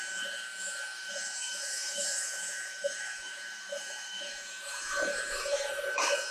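Stand mixer motor running with a steady whine as its dough hook kneads bread dough. From about four and a half seconds in, a few light knocks and handling noises as a plastic measuring cup is picked up.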